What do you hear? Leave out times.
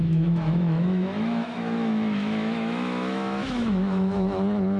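Lada 2101 rally car's four-cylinder engine running hard at high revs as the car drives through the corner, the pitch rising and falling a little with the throttle.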